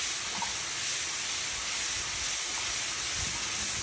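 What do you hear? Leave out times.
Tomato paste hitting hot oil in a metal pot.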